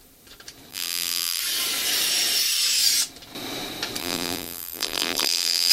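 Precision screwdriver driving a small screw into a plastic case: faint scraping and rubbing starting about a second in, with a louder short scrape near the end.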